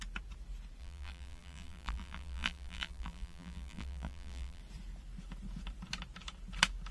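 Irregular small clicks and taps of the NJTY GY9905T multimeter's plastic case and circuit board being handled and opened up, with one sharper click about six and a half seconds in.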